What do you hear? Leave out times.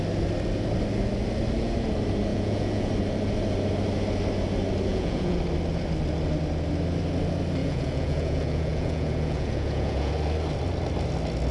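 Snowmobile engine running under way as the sled travels over snow.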